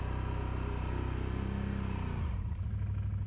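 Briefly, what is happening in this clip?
Off-road ATV engines revving up and down, with clattering, as the quads work through bog mud after getting stuck.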